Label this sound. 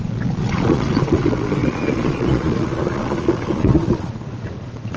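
pouring water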